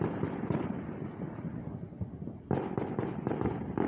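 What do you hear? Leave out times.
Fireworks going off in three volleys of rapid sharp cracks and pops.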